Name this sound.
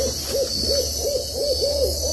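owl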